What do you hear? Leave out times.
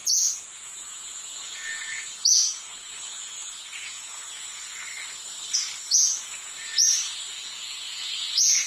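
A steady high-pitched insect drone.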